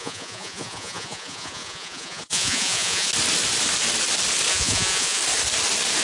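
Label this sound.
rushing water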